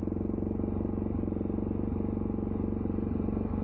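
Suzuki DRZ400SM supermoto's single-cylinder four-stroke engine idling steadily with an even firing pulse, freshly started and warming up, breathing through a new K&N air filter.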